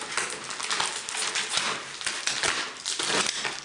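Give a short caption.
A plastic mailing bag being slit with a knife and torn open by hand: continuous crinkling and rustling of the plastic, with many sharp crackles.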